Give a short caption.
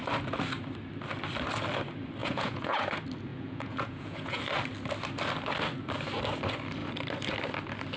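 A cardboard biscuit carton being handled and opened by hand: irregular scraping, tapping and rustling of the card.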